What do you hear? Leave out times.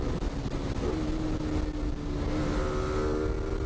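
Motorcycle engine running at road speed, with a steady rush of wind noise underneath.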